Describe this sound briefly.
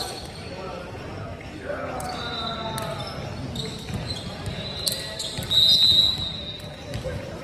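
Echoing sports-hall ambience between rallies.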